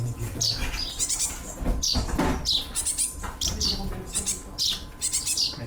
Ottignies-Louvain-la-Neuve, Belgique - Birdsbay, hospital for animals
Birdsbay is a center where is given revalidation to wildlife. It's an hospital for animals. In this recording, nothing special is happening, the recorder is simply disposed in a cage. You can hear juvenile tit, very juvenile blackbird and juvenile sparrow. At the backyard, some specialists put bats in transportation cages.
Ottignies-Louvain-la-Neuve, Belgium, July 2016